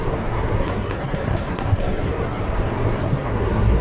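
Steady low background rumble, with a quick run of six short, high-pitched chirps about a second in, roughly five a second.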